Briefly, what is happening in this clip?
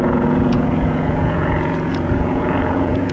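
Yak-50 aerobatic plane's nine-cylinder M-14P radial engine and propeller running overhead, pitch and loudness shifting as it manoeuvres.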